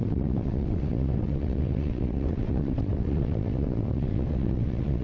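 Wind buffeting the microphone held out the open door of a fast-moving passenger train, over the steady rumble of the coach running on the rails.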